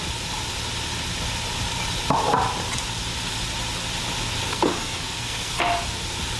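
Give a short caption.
Chicken searing in olive oil in a pan, a steady sizzle.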